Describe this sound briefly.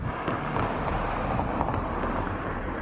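A car passing along the street.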